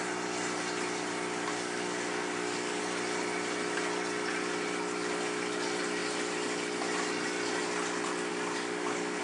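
Aquarium sump pump running, a steady hum of several low tones over a wash of flowing water from the tank's plumbing.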